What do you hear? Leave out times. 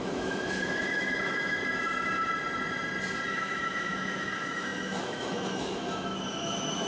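An R142A subway train rumbling into the station and slowing to a stop, with steady running noise and wavering, high-pitched squeal from the wheels and brakes.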